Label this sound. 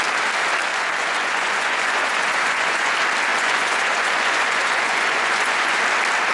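applause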